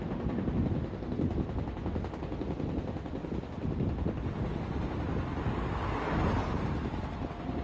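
Toyota HiAce ambulance idling, a steady noisy rumble with wind on the microphone. Near the end its two-tone siren starts, a higher note then a lower one.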